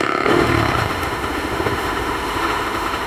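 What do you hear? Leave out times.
Trail motorcycles picking their way over rough ground, their engines revving up in short bursts with sharp knocks and clatter, between stretches of low, steady running.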